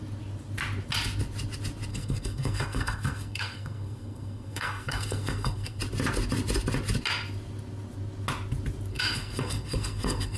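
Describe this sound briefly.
Metal rolling pin rolling out a round of dough on a granite countertop, clicking and knocking against the stone in short bursts of strokes with brief pauses between. A steady low hum runs underneath.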